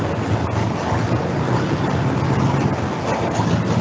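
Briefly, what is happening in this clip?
Steady low rumbling noise like wind on a microphone.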